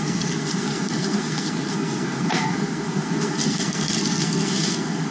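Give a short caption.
Hands handling cardboard packaging and a plastic bag: faint scattered rustling and crinkling.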